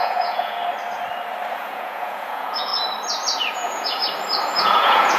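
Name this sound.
bird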